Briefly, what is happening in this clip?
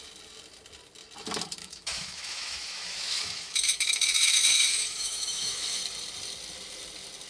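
Small scent booster beads poured from plastic bottles into tall glass jars, a dense rattle of beads on glass.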